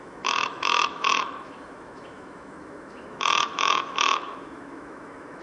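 A crow cawing: two series of three short, harsh caws, the first series about half a second in and the second about three seconds later.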